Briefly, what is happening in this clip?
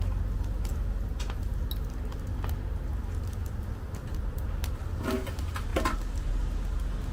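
Wood fire burning in a fire pit, crackling with irregular sharp snaps and pops over a low steady rumble.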